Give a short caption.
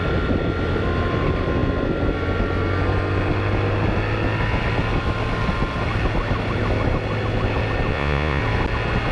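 Emergency siren switching between a high-low two-tone wail and a fast warble, over a motorcycle engine running at speed and wind rush.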